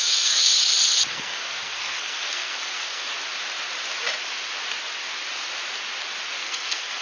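Pork sizzling on a stone grill plate over a camping burner: a loud, close hiss for about the first second, then a steadier, quieter sizzle with a few faint pops.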